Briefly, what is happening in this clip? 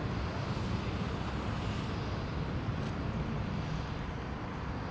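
Jet engine noise of Condor Airbus airliners.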